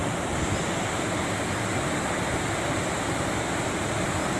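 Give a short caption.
Steady rushing of flowing water, an even hiss that does not change while a large lift net is raised out of the river.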